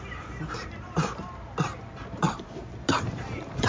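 A man coughing in a fit from inhaling blunt smoke: five sharp coughs about two-thirds of a second apart, starting about a second in and growing louder.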